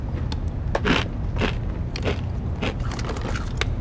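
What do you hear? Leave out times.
Crunchy cone-shaped snack crisps being bitten and chewed with the mouth full.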